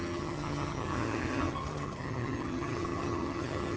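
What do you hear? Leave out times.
Yamaha RX-100's two-stroke single-cylinder engine running while the bike is ridden.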